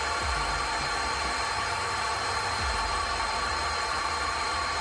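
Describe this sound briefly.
Electric pipe threading machine running steadily, its die head cutting a thread on a metal pipe as chips come off, with a steady motor hum and low rumble.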